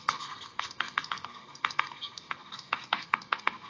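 Stylus tip tapping and scratching on a tablet screen during handwriting: an irregular run of small, sharp clicks, several a second.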